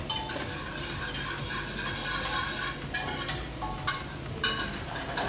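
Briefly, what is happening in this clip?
Wire whisk stirring and beating pressure-cooked dal in an aluminium pressure cooker, a run of wet stirring with small metallic clinks of the wires against the pot. This is the dal being mashed smooth so it dissolves for sambar.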